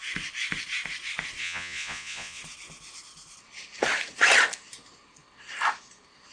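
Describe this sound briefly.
Fast back-and-forth hand rubbing along a leather welt strip.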